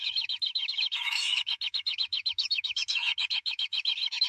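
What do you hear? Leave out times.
Kingfisher nestlings begging: a continuous, rapid, high-pitched churring chorus from the chicks in the nest.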